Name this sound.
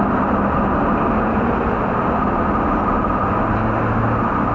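street traffic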